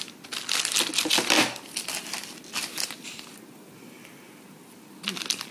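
Plastic packaging crinkling and rustling as a power adapter and its coiled cord are unpacked by hand: bursts of crinkling with one sharper crunch about a second in, then a short pause before a brief crinkle near the end.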